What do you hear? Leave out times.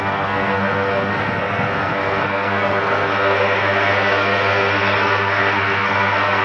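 Lockheed CC-130J Hercules taxiing, its four Rolls-Royce AE 2100 turboprops running with a steady propeller hum over a broad rush of turbine noise.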